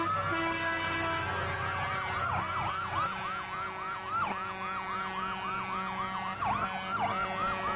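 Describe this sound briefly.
Several fire truck sirens sounding together as a caravan of trucks passes.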